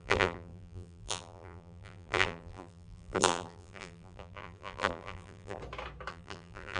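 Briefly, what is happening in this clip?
Sharp plastic knocks and clicks from a Maytag dryer's control console being handled and pried up, about seven or eight separate knocks spread through, over a steady low hum.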